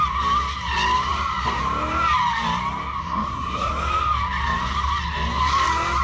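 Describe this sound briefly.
Car tires squealing without a break as a car spins donuts on the pavement, the squeal's pitch wavering up and down, over the low rumble of its engine.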